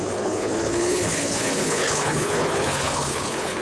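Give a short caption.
Ducati 749S 90-degree V-twin through an unbaffled exhaust with slash-cut tips, ridden hard.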